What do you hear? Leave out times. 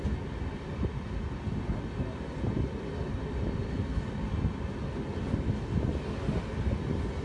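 Two Indian Railways passenger trains running side by side on parallel tracks, heard from aboard one of them.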